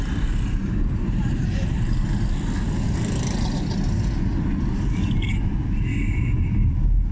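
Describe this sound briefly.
Steady low rumble of a car's engine and tyres, heard from inside the moving car, with city traffic going by outside.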